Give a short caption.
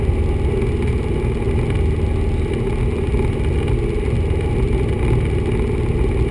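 Steady drone of a 1974 Cessna 172's four-cylinder piston engine and propeller in flight, heard inside the cockpit.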